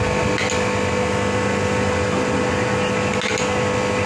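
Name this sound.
spoon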